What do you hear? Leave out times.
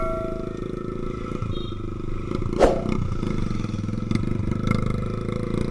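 Motorcycle engine running while riding.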